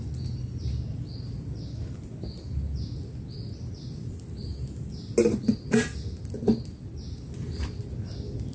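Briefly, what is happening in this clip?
Scattered sharp snaps and knocks around a wood campfire.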